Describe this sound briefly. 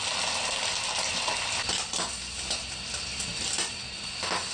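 Beaten egg sizzling in a hot oiled tamagoyaki pan.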